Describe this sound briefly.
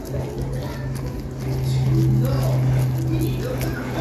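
Wooden spoon stirring a thick, crumbly banana-bread batter of almond and buckwheat flour in a glass bowl.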